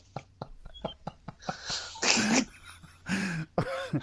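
Two men laughing: a quick run of short breathy pulses, then two louder wheezing bursts of laughter, about two seconds in and near the end.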